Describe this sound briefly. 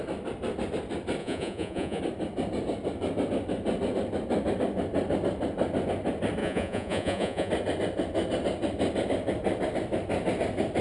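Narrow-gauge steam locomotive coming closer: its working exhaust is a rough, pulsing rush that grows louder.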